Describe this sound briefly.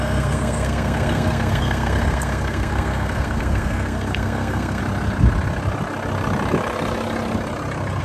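VW Transporter T4's 2.5-litre five-cylinder diesel engine idling steadily while still cold, its temperature gauge barely rising.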